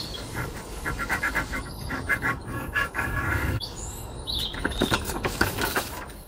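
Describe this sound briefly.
Small birds chirping and singing, over the rapid scratching of a drawing tool scribbling on paper.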